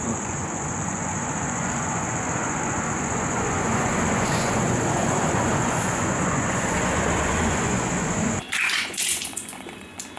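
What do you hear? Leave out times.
Steady outdoor night ambience: a hiss of background noise, slowly getting louder, under a continuous high insect trill.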